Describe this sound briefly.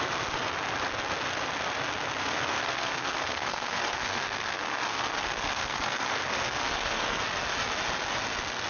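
Long strings of firecrackers hung high from crane booms going off together in one continuous, dense crackle that does not let up.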